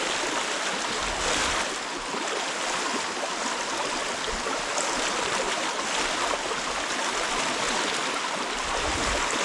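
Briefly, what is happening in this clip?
River water rushing steadily around someone wading across a fast-flowing river, with low thumps now and then.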